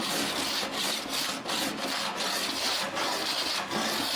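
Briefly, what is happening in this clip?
A metal body file rasping in repeated strokes across a bare steel car door panel. This is file finishing, which scrapes down the high spots and shows up the low spots after dents are pulled up with heat.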